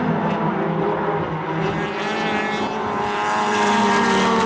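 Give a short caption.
Race car engines running hard on a short oval track.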